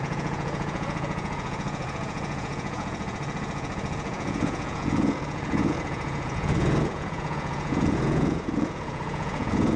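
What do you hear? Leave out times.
Go-kart engines idling steadily.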